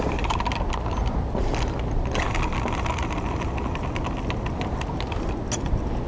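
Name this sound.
ambience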